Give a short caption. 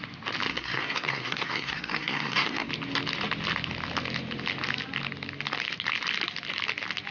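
Shiny plastic biscuit wrappers crinkling as they are turned over and squeezed in the hand: a long run of continuous crackling.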